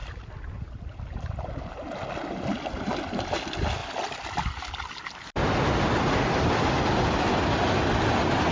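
A dog splashing as it paddles and wades through shallow lake water. After an abrupt cut about five and a half seconds in, whitewater in a creek rushes loudly and steadily over rocks.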